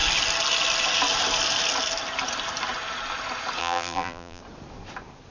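Kitchen tap running hot water into a measuring cup, a steady rush for about four seconds that cuts off when the tap is shut.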